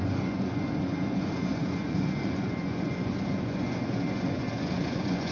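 Diesel locomotives of a slow-moving train running steadily as they pass, a continuous low engine rumble.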